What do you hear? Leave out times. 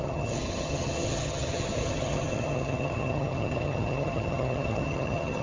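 British Rail Class 40 diesel locomotive idling at a standstill.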